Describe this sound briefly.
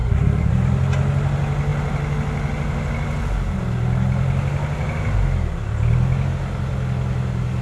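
Dump truck engine running at idle.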